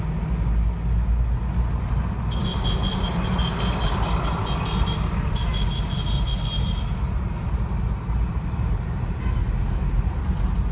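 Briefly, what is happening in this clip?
Steady low rumble of a vehicle's engine and tyres, heard from inside the cabin while driving.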